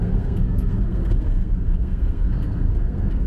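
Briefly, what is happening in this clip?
A car driving along a road, heard from inside the cabin: a steady low rumble of engine and tyre noise.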